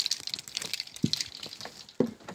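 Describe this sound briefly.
Scattered knocks, clicks and rustling of someone stepping up into a motorhome through its habitation door.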